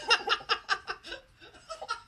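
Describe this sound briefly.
People laughing hard: loud laughter breaks out all at once.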